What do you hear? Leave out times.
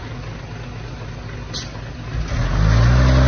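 Heavy diesel engines of earthmoving machinery running.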